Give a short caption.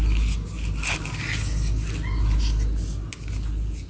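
Plastic toy excavator bucket scraping and scooping through dry wood shavings and chips, with crunching and a few sharp clicks, over a steady low rumble.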